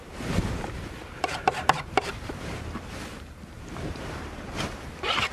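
Wind rumbling on the microphone, with a few short clicks about one and a half seconds in and a scratchy scrape near the end as painting tools work thick paint on a painting board.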